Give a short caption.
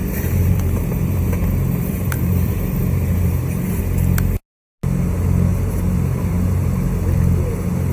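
An engine running steadily with a low, pulsing hum.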